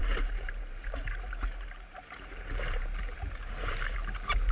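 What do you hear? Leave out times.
Sea water splashing and sloshing against a surfboard as hands paddle through the surf.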